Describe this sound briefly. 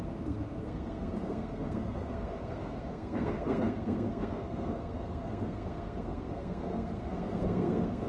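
Keikyu 600-series electric train (Mitsubishi GTO-VVVF inverter) running at speed, heard from aboard car DeHa 608-8: a steady rumble of wheels on rail with a faint steady whine.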